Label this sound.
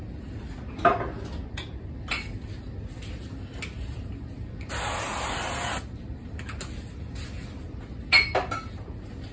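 cooking spray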